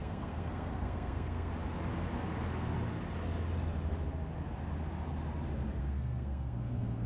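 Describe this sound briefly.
Street traffic.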